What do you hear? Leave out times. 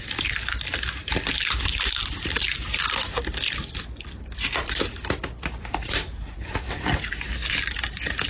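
Dried liquid latex being peeled off a styrofoam mannequin head: irregular crackling and short tearing sounds as the latex pulls away from the foam, with bits of styrofoam coming away stuck to it.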